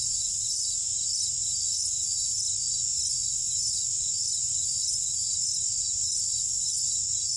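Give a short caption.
Chorus of crickets chirping steadily, a dense high trill that pulses at an even rate.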